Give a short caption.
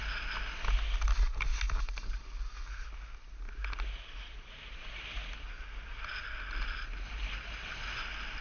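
Wind buffeting a moving action camera's microphone, with the hiss of sliding and scraping across packed snow during a downhill run.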